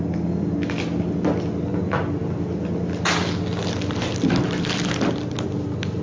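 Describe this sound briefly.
Kittens playing with a paper wrapper: irregular crinkles and crackles of paper.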